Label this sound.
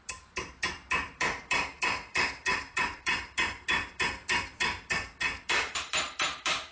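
hammer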